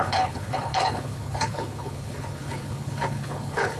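Scattered light metallic clinks and ticks, a few seconds apart and loudest near the start, from hand tools and hardware being handled on the pull-start pulley bolted atop a Briggs & Stratton opposed-twin engine while the bolts are adjusted. A faint steady low hum runs underneath.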